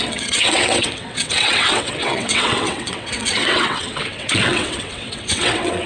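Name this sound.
milk squirt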